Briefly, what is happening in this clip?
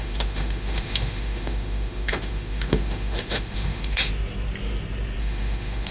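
Small side cutters snipping a plastic pin-header strip.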